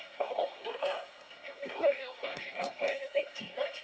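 Talk from a radio playing in the background, thin and without bass, running through the whole stretch.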